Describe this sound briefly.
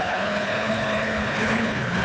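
Snowmobile engine running hard and revving up and down over and over.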